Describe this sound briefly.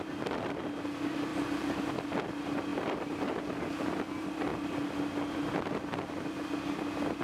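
Motor vessel under way in rough water: a steady engine drone under the rush and splash of waves breaking along the hull, with wind on the microphone.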